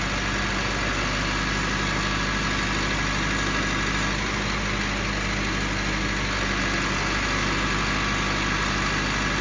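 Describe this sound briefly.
Diesel engine of a 10 kW silent (enclosed) generator set running at a steady speed under load from a load bank, a continuous even drone.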